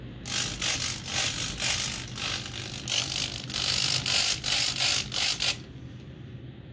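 Small RC hobby servos whirring in a rapid run of short bursts, moving a model plane's control surfaces back and forth. They stop about five and a half seconds in.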